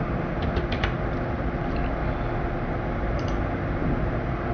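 A few faint computer keyboard keystrokes about a second in, then a quick pair of clicks about three and a half seconds in, over a low steady hiss.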